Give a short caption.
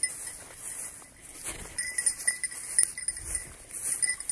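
Pack of young hounds (griffons bleus, bleus de Gascogne and Anglo-French hounds) baying at a wild boar in short, repeated calls, with the bells on their collars jingling steadily.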